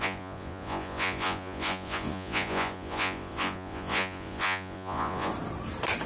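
Air hockey rally: the puck clacking off the mallets and the table's rails in quick, irregular knocks, about a dozen, over a steady low hum.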